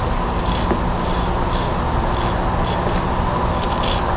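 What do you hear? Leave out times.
Soluna safety razor scraping through lathered stubble in quick, short repeated strokes, in runs broken by a couple of brief pauses.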